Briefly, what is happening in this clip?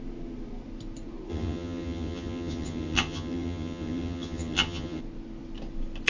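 Computer keyboard typing: a few scattered, irregular keystrokes over a steady low hum.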